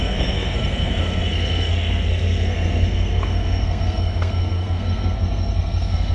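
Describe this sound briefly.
GT42ACL diesel-electric locomotive with an EMD 710 two-stroke engine pulling a passenger train away under power.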